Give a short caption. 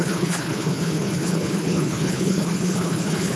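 A steady, loud rumbling noise with no breaks or separate events.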